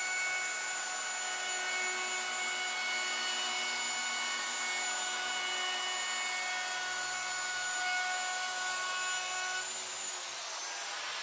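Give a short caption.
DeWalt router with a flush trim bit running, trimming the edge of an MDF layer flush with the plywood below.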